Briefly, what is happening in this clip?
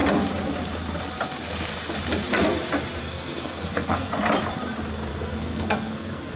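CAT 320D hydraulic excavator's diesel engine running steadily while its steel bucket digs into rocky soil.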